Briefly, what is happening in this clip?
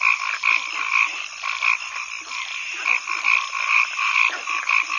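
A dense chorus of frogs calling steadily, with a fast, even high-pitched pulsing running above it.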